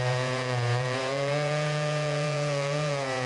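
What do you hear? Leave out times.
Stihl MS 881 two-stroke chainsaw with a long 120 cm bar running at full throttle, cutting through a large log.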